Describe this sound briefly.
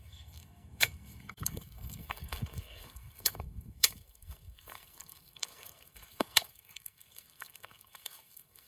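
Hands digging and scooping through wet clay mud, with soft scraping and squelching and half a dozen sharp clicks scattered through it.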